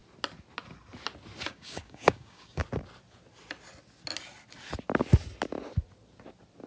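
Irregular scraping, tapping and knocking of hard objects, with the loudest cluster of thumps about four and a half seconds in.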